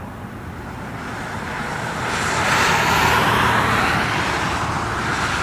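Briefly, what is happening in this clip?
Jet engines of a Boeing 737-900ER airliner coming in to land.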